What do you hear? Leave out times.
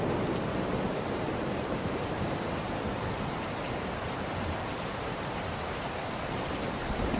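Rain falling steadily and heavily, with a few low rolls of thunder swelling up now and then.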